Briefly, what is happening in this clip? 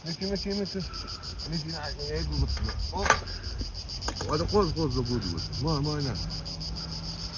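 Steady, high-pitched, finely pulsing insect chirring, strongest through the first two-thirds and fainter after. A few short low calls break in.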